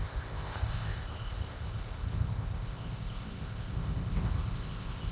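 A steady, high-pitched insect chorus whining without a break, with a low rumble underneath.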